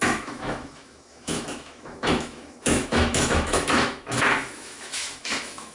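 A metal door lever and its lockset being worked by hand and with a screwdriver: a string of clicks, knocks and rattles, sparse at first and coming thick and fast from about two and a half seconds in.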